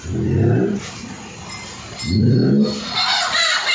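A cow lowing, two short, low calls about two seconds apart.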